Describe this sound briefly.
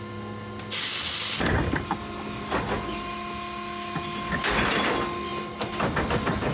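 Electric Mack LR New Way Sidewinder side-loading garbage truck at work.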